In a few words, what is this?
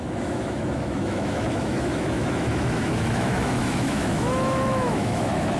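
motorcycles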